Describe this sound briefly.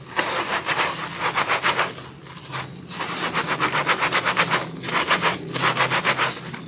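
Soapy hands rubbing and squeezing a soaked bar of soap and a sponge in thick lather, making a fine, fast wet crackling.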